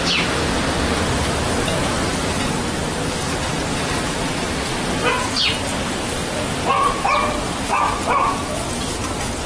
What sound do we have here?
Soundscapes > Nature
Ambience Street CalmWind
ambient, atmosphere, background, calm, city, field-recording, light-breeze, nature, outdoor, soundscape, street, weather, wind